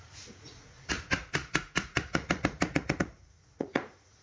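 Rapid knocking on wood, about five knocks a second for two seconds, then two more knocks a little later: the pieces of an interlocking wooden joint being tapped into place.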